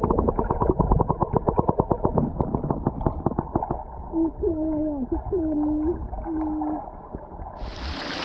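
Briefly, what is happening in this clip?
Underwater sound picked up by a camera held below the surface of a clear spring-fed pool: a muffled rumble with rapid crackling ticks and faint muffled voices.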